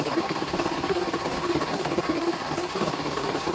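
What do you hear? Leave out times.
CNY E900 computerised embroidery machine stitching a design: a steady, fast needle-and-motor hum with a higher whine on top.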